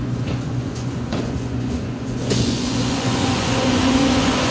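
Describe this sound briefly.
Steady hum of a stopped LRT-2 light-rail train heard from inside the car.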